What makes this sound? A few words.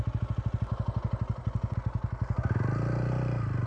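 motorcycle engine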